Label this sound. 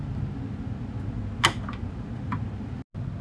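clicks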